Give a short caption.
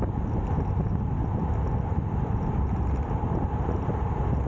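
Wind rushing over the microphone of a camera on a road bike at descent speed: a steady, heavy low rumble.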